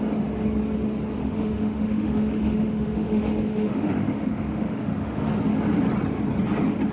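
Rice mill machinery running: a steady, loud mechanical rattle with a constant low hum. A fainter higher tone drops out about three and a half seconds in.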